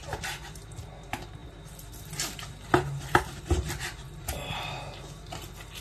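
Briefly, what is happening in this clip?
Kitchen knife slicing a roast stuffed tenderloin, with irregular sharp knocks and clinks of the knife and kitchenware.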